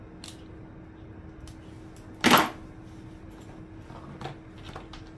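Objects handled on a workbench: a few small clicks and one short, loud knock about halfway through, over a faint steady electrical hum.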